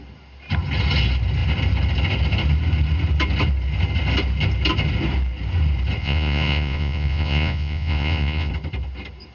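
Rally buggy's engine heard from inside the cabin: it comes in suddenly just under a second in, runs steadily for about eight seconds, then dies away near the end. The engine is suffering from a broken vacuum hose, which the team takes to mean the engine is broken.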